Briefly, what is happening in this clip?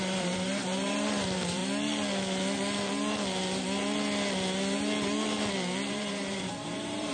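Petrol brush cutter engine running at high revs while cutting grass. Its pitch dips and recovers again and again as the cutting head loads up in the thick grass.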